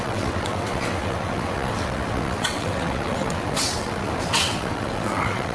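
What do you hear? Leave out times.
Steady rushing noise of blowing air conditioning, with a low hum underneath.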